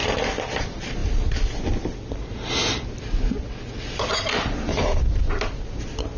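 Hard plastic Lego Technic pieces clicking and rattling as they are handled and fitted together, in several short clusters of clatter.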